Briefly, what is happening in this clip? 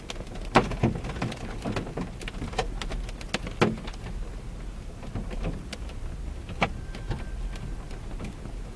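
Rain striking the roof and windshield of a parked car, heard from inside the cabin.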